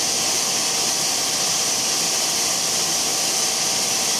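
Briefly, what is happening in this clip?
Tongda TDW 350D extrusion blow moulding machine running: a steady hiss with a constant mid-pitched whine from its motors and hydraulics.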